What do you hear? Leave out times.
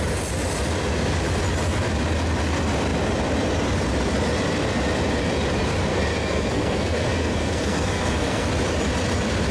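Freight train cars rolling past: a loud, steady rumble of steel wheels on rail.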